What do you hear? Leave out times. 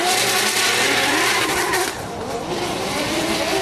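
Drift cars sliding in tandem, their engines revving up and down over the hiss and squeal of spinning tyres.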